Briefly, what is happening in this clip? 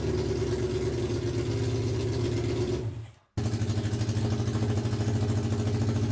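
Honda CB750 SOHC four-cylinder engine idling steadily with no silencers, while its carburettors are being synchronised.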